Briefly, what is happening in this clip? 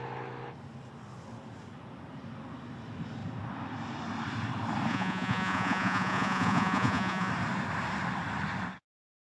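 Porsche Panamera 4 E-Hybrid's twin-turbo V6 and tyres passing close by at speed.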